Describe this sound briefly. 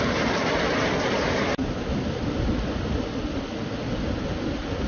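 Fast mountain river rushing over rapids, a steady loud rush of water.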